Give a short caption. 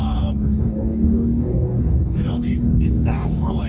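Porsche 911 GT2 RS's twin-turbo flat-six, heard from inside the cabin, pulling hard under acceleration.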